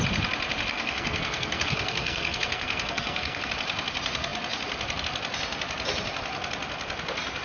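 Diesel locomotive running at low speed as it comes on over a railway bridge, with a fast, even clatter. A brief low rumble right at the start.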